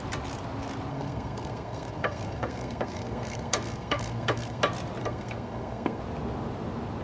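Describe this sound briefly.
Hand socket ratchet clicking in runs of quick ticks as a 13 mm bolt on the front wheel hub assembly is turned out.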